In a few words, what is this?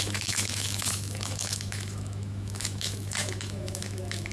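foil wrapper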